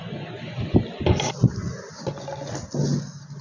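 Chopped vegetables such as tomato and green chillies being dropped by hand into a grinder jar: a scatter of irregular soft knocks and thumps.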